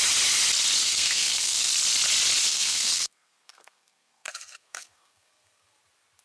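Hot oil sizzling loudly as a whole Muscovy duck deep-fries in a wok, cutting off abruptly a little over two and a half seconds in. A second or so later come a few short scraping clinks of a metal plate set down in the wok.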